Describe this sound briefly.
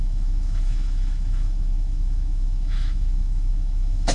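Heavy truck's diesel engine switched off with the ignition key: a click, a brief rush of noise.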